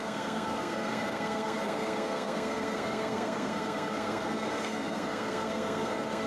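Freshpop hot-air popcorn vending machine running: its blower gives a steady, loud hum with several fixed tones. One faint click about four and a half seconds in.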